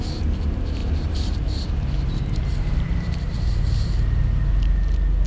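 A cat chewing and licking up soft rice right at the microphone: irregular small wet clicks a few times a second, over a steady low rumble.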